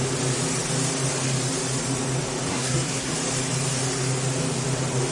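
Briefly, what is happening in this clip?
Gravity-feed air spray gun hissing steadily as it sprays paint onto a car door.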